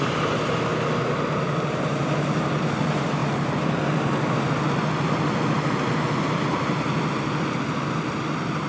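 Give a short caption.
Self-propelled combine harvester running steadily while it cuts standing wheat: a continuous engine drone with the whirring of its cutter header and threshing machinery.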